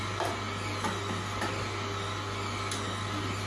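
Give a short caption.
Angel twin-gear slow juicer running with a steady low hum, with a few short clicks and cracks as produce is pressed down the feed chute with a wooden plunger and crushed between the gears.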